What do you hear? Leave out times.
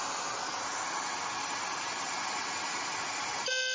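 Conair 1875 hair dryer blowing steadily onto a rate-of-rise heat detector to heat it into alarm.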